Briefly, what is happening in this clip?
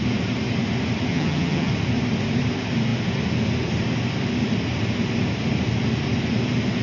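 Steady low hum with an even hiss over it, unchanging throughout, with a couple of faint brief ticks.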